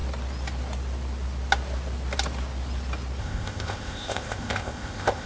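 Scattered small clicks and ticks of a USB charger cable and plastic dash trim being handled as the cable is fed through the centre dash, under a low steady hum that stops a little past halfway.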